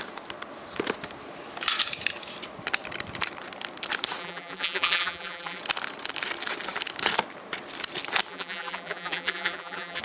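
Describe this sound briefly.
Plastic shrink-wrap on a cardboard retail box crinkling, crackling and tearing as it is handled, cut and peeled off by hand, in a dense run of irregular crackles.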